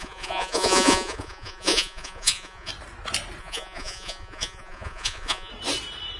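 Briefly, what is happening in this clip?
Eating sounds: chopsticks clicking against bowls and plates, and noodle slurping.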